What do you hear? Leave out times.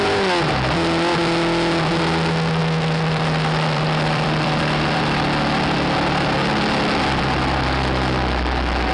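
Onboard sound of a Suzuki V-Strom's V-twin engine under way, with heavy wind noise on the microphone.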